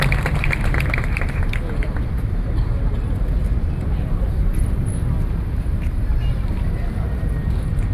Opposition to nuclear power
Binaural recordings